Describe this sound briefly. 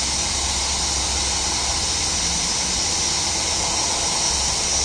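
Cicada chorus: a steady, high-pitched, unbroken buzz.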